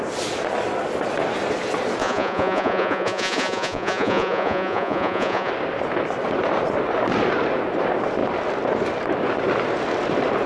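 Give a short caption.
Many fireworks rockets and firecrackers going off at once across a town, a continuous dense crackle of distant bangs and pops with louder single bangs scattered through it.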